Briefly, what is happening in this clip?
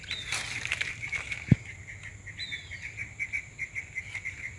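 Outdoor plantation ambience: a steady high chirring.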